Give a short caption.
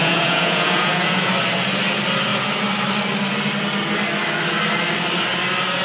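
A pack of racing kart engines buzzing and revving together, their pitches rising and falling as the karts brake and accelerate through the corners.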